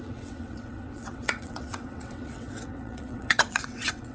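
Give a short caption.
Light clicks and taps of a measuring spoon and spice container handled over a mixing bowl. There are a few scattered ones.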